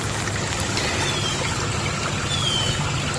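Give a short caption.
Steady running water.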